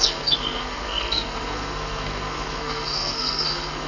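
Small birds chirping in short, quickly falling whistled notes, a few near the start and another brief phrase about three seconds in, over a steady low hum.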